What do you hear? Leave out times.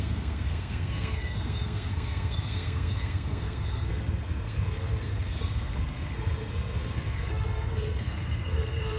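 Train rounding the sharp Horseshoe Curve.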